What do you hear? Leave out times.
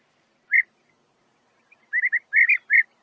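European bee-eaters calling.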